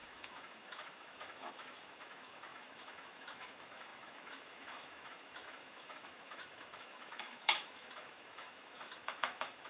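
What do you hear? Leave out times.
Small plastic ball-pen tube being handled while it is packed with baking powder and closed: a few light clicks.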